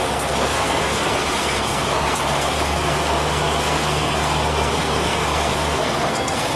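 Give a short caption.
Wind rushing in through the open side window of a moving vehicle, a steady noise with the engine's low drone and road noise underneath.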